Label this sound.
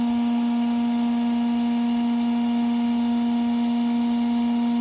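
heat gun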